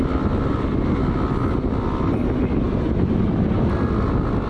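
Motorcycle riding through traffic, heard from a helmet-mounted camera: a steady rush of wind noise with the engine running underneath.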